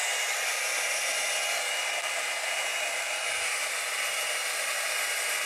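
Electric hair dryer running steadily, blowing air across wet acrylic paint, with a faint motor whine under the rush of air.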